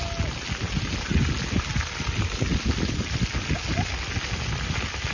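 Rows of ground-level fountain jets spraying and splashing back onto wet paving: a steady, rain-like hiss of falling water.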